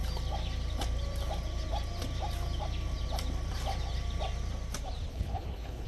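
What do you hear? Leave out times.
Chickens clucking in a quick run of short, repeated calls, with higher chirping over them and a steady low rumble underneath.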